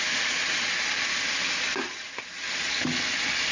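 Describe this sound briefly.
Diced pork sizzling steadily in a very hot nonstick skillet as it is stirred with a wooden spoon.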